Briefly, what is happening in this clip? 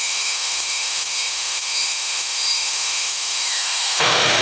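Festool OF 1400 plunge router motor running with a steady whine between plunges while drilling shelf-pin holes on the LR32 guide-rail system.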